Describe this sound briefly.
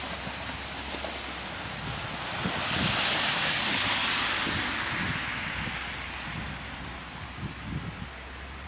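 Traffic on a slush-covered road.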